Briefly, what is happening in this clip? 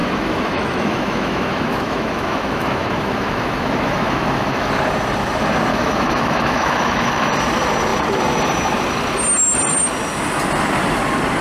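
Heavy vehicles running steadily.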